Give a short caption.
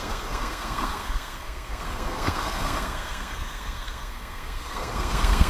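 Small waves washing up on a sandy beach, with wind rumbling on the microphone.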